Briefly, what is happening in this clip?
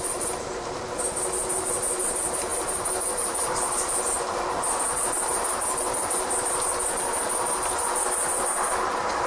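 Crickets chirping in a fast, high, pulsing trill that stops briefly a few times, over a faint lower hum.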